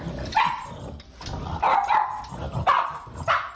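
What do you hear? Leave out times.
Boston terrier giving about eight short, sharp barks, unevenly spaced: excited barking at a visitor arriving at the door.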